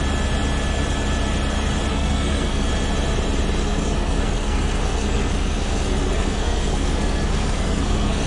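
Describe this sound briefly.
Helicopter in flight heard from inside the cabin: a loud, steady deep drone from the rotor and engine, with a constant high whine over it.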